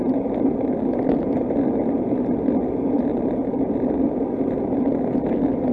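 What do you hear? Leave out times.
Steady rolling and wind noise of a bicycle being ridden, with an even low hum throughout.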